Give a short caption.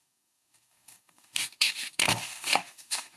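Pages of a paperback book riffled and turned by hand.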